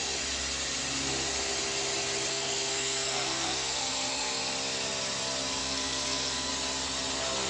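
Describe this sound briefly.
CNC milling machine cutting a split gear's tooth profile with an end mill.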